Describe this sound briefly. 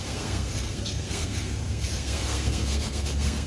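Fingers rubbing and scraping soil off a freshly dug coin to read its inscription.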